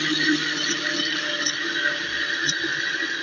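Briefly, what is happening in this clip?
Electric blender motor running continuously while oil is trickled in to emulsify milk and lemon juice into eggless mayonnaise.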